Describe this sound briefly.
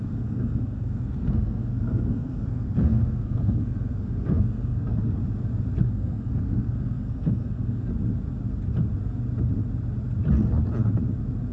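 Windshield wipers sweeping back and forth in rain, heard from inside the car cabin.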